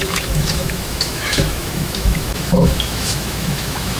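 A person taking a sip from a cup: one short low mouth sound near three seconds in, over faint scattered clicks and chirps.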